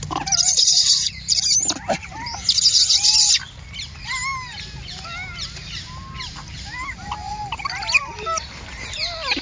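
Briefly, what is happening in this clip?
Many short, arching animal chirps and calls throughout.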